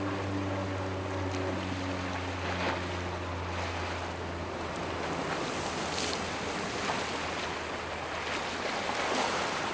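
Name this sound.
boat engine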